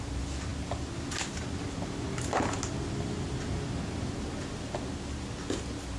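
Small metal hand tools, a pick and tweezers, clicking and tapping against a camera body during repair: a few sharp ticks, a short cluster of them about two and a half seconds in and the loudest just before the end, over a faint steady hum.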